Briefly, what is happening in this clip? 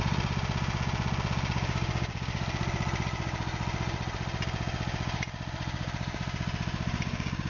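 Engine of a BCS 853 two-wheel walk-behind tractor running steadily, with a few brief dips in level.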